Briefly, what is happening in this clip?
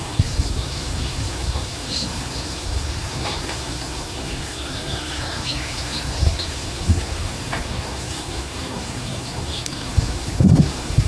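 Open-air rural ambience with small birds chirping and twittering on and off throughout. A few low thumps come through as well.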